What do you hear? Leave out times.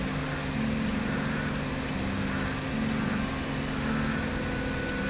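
Steady low hum.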